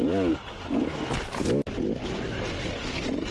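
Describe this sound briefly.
Enduro dirt bike engine revving up and down with the throttle on a rough trail, picked up by a helmet camera.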